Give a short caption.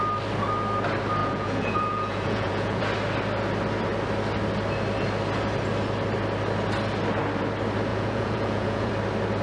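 Heavy diesel machinery running steadily.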